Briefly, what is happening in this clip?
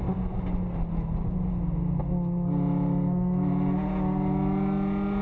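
Mazda Miata race car's four-cylinder engine heard loud from inside the stripped, caged cockpit, running hard at high revs.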